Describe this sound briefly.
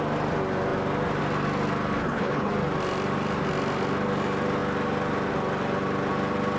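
Petrol engine of a McCulloch M46-500CD self-propelled rotary lawn mower running steadily at a constant speed, restarted with its drive cable reconnected to check that the drive works.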